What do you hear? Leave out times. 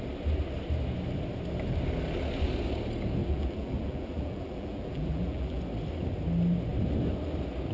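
Steady low rumble of wind and road vibration on a bicycle handlebar camera's microphone while riding along a street.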